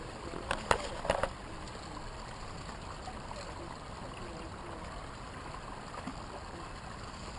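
Dry brush and twigs cracking underfoot in a short cluster of sharp snaps about half a second in, over a steady rushing background noise.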